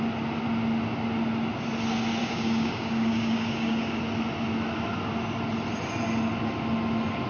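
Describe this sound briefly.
Kintetsu Aozora II electric train standing at the platform with a steady electrical hum.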